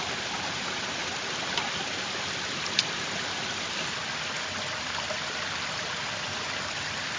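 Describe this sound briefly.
Rocky forest stream flowing steadily over stones.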